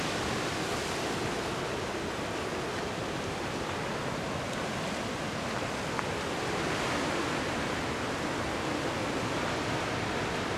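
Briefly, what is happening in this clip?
Ocean surf washing and breaking among rocky coves and outcrops: a steady rush of water that swells a few times as waves come in.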